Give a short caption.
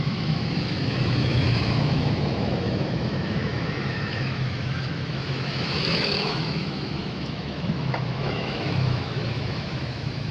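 Steady background traffic noise with vehicles passing.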